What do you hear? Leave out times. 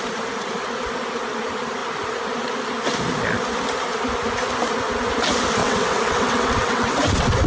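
A swarm of honeybees buzzing in flight.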